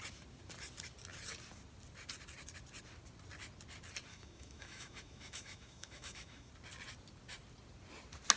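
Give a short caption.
Pen writing on paper: faint, scratchy strokes.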